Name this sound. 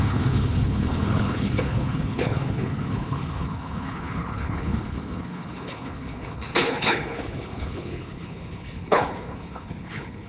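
machinery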